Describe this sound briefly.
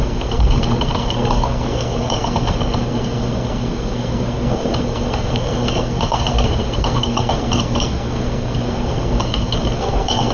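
Computer keyboard being typed on in quick runs of keystrokes with short pauses between them, over a low steady hum.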